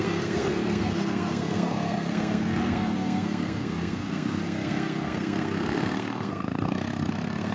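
Coleman BT200X mini bike's small single-cylinder four-stroke engine running under throttle as it is ridden over loose gravel, its pitch rising and falling, with a brief drop about six seconds in.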